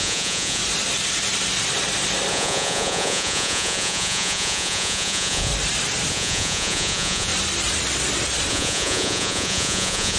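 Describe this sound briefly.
Pressure washer spraying water onto a car: a loud, steady hiss with a steady motor hum underneath.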